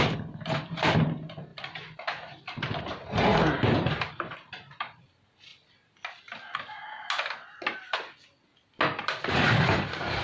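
Clicks, knocks and rattles of a Sharp CRT television's plastic cabinet and chassis board being handled and shifted, with two louder scraping thumps about 3.5 and 9.5 seconds in.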